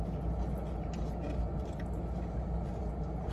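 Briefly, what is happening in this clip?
Steady low hum of a car interior with the engine running, under scattered small clicks and rustles of people eating from plastic cups and food containers.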